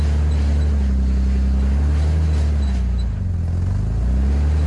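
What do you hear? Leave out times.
Jeep TJ engine idling.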